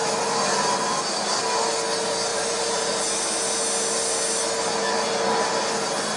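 Waxed crosscut sled sliding back and forth on the table saw's metal top, a low steady rubbing hiss as the wooden runners glide in the mitre slots.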